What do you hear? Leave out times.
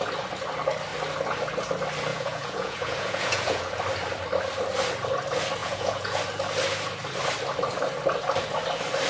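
Kitchen knife cutting chunks off a fresh cucumber held in the hand.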